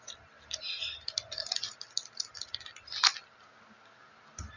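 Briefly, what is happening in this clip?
Crinkling and rapid clicking of a small clear plastic zip bag and its metal shoelace tag being handled and opened.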